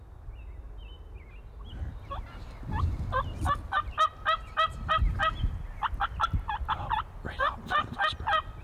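Turkey calling: three runs of sharp, rapidly repeated notes, about four a second, starting about three seconds in and loud against faint woodland background.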